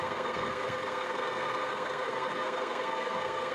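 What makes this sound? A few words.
lathe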